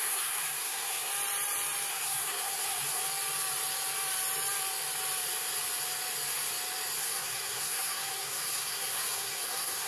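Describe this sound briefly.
EGO 18-inch cordless electric chainsaw cutting through a fallen tree trunk about 16 inches across: a steady motor whine that sinks slightly in pitch as the chain works through the wood.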